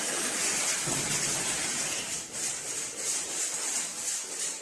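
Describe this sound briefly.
Steel guide wire (fish tape) rasping as it is worked through the electrical conduit at a wall box: a loud, continuous scraping hiss that starts and stops abruptly.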